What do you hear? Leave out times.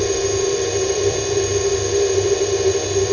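Electric scooter's 48 V, 1500 W unbranded hub motor running at a steady speed with a steady electric whine, on a test run after being wired in.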